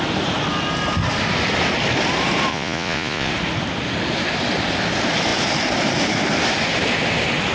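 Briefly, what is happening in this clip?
Small sea waves breaking and washing up a sandy beach.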